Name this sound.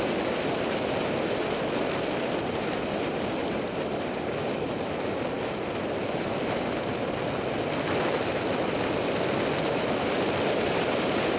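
wind noise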